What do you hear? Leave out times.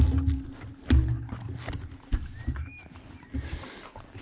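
Handling noise from a camera being moved about and gear being shifted: irregular dull knocks and rustles.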